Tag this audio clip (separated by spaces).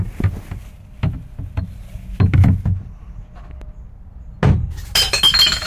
glass field-recording fall jars